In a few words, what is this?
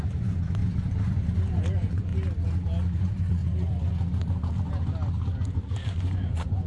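car engine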